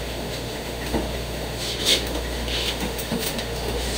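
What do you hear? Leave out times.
Knife slicing calabresa sausage on a cutting board: a handful of faint, irregular taps of the blade against the board.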